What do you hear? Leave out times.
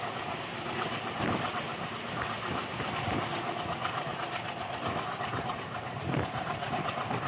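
Passenger train running along the track, heard at an open coach door: a steady rolling rumble with frequent clicks and knocks of the wheels over the rails.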